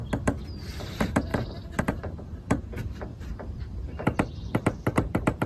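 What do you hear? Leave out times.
A run of light, irregular clicks from fingers pressing the buttons on the Rivian R1T's built-in air compressor panel to set the target tyre pressure down; the compressor itself is not running. Faint bird chirps in the background.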